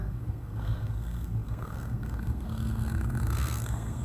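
A low, steady background rumble, with a faint rustle near the end.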